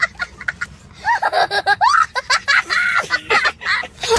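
A young boy laughing hard in a high voice: quick bursts of giggles about five a second, then from about a second in, longer squealing laughs that slide up and down in pitch.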